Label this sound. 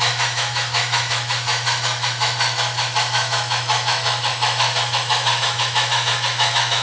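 model train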